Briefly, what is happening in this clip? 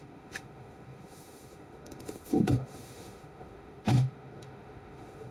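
A paperback book handled on a hard tabletop.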